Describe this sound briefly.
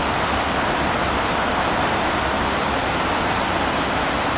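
Steady rushing of a river and its waterfalls, an even wash of water noise with no breaks.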